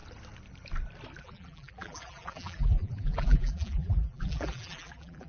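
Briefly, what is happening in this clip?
Paddle strokes and choppy waves splashing and slapping against a Bluewave Glider kayak's hull.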